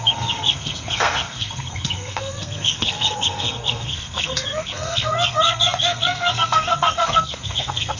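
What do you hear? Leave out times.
Chickens clucking and calling again and again, mixed with light ticks of a knife against a plastic cutting board.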